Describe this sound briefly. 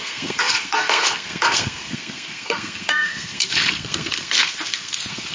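Cut eel pieces scraped off a steel tray with a metal spatula and dropped into a wok, a run of clattering knocks and scrapes.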